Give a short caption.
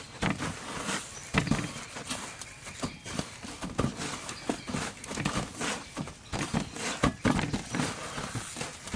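Hands scooping, pressing and patting breadcrumbs onto raw chicken drumsticks in a metal tray: irregular dull pats and taps with crumbly rustling between them.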